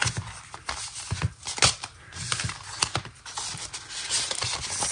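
Stack of papers and small cards being handled and shuffled by hand, dry paper rustling with many short crackles and light taps.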